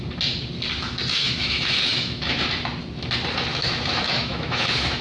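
Paper rustling in irregular bursts as a large manila envelope and sheets of paper are handled.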